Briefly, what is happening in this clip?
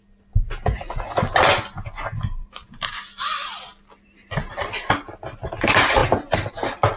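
Crinkling and rustling of plastic wrapping and cardboard, in irregular bursts with light knocks, as a mega box of football trading cards is opened and its packs are pulled out.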